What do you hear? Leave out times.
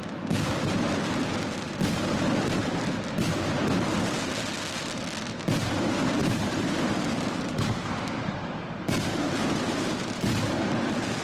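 65 mm fireworks shell cake firing in quick succession.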